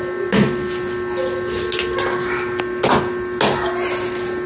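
Hard plastic knocks as plastic legs are pushed into the corners of a plastic rack basket: one about half a second in, then two close together around three seconds in, over a steady hum.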